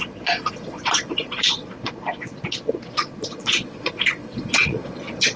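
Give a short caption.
Close-up chewing of basil chicken pasta.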